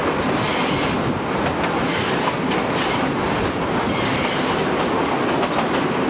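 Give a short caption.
White Pass & Yukon Route train running on its narrow-gauge track: a steady rumble of wheels on rails.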